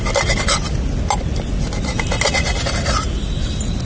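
Kitchen knife tapping and scraping on an upturned stainless-steel plate while slicing a green chilli: a handful of irregular sharp clicks, the sharpest a little over a second in.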